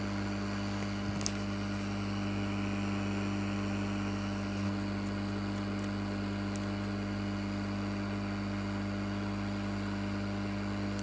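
Hot air rework gun blowing steadily on a circuit board, a constant hum with an even rush of air. It is desoldering the shorted ignition-coil driver MOSFET from a car's engine control module.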